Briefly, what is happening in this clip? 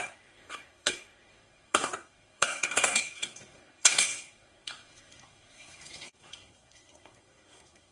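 A metal spoon clinking against a stainless steel canning funnel and cooking pot as pineapple chunks are spooned into glass jars. Bursts of sharp clinks, some with a brief ring.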